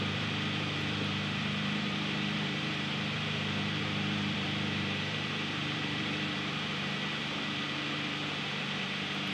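Steady low hum of several tones under an even hiss, with no distinct events.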